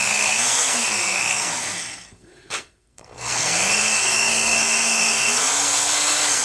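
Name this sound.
electric drill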